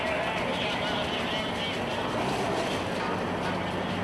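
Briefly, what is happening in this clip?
AAV-7A1 amphibious assault vehicle's diesel engine running and its steel tracks clattering as it drives past. A steady low hum runs throughout.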